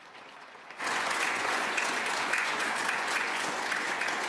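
A small group of people applauding by hand-clapping, faint at first and much louder from about a second in.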